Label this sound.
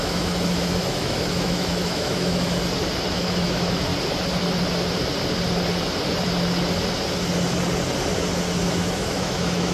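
ferry engine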